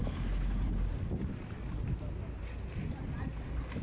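Wind buffeting the microphone, a heavy low rumble for about the first second that then eases into a steadier rushing noise.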